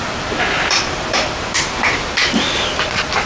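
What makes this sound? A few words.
wicker basket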